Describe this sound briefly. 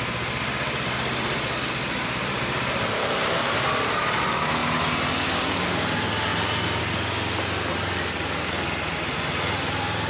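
A motor vehicle's engine running steadily under road and traffic noise.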